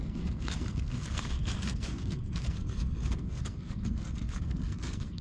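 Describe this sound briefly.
Dry fallen leaves crackling and rustling close up as a hand scratches a cat's cheek and chin, many short irregular crackles over a steady low rumble.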